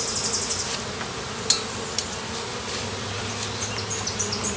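Honeybees buzzing in a low, steady hum around an open hive, with a couple of faint clicks around the middle.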